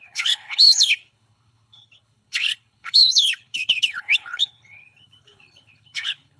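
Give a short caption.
Oriental magpie-robin singing: short phrases of sweeping whistled notes and quick trills, about five bursts separated by brief pauses.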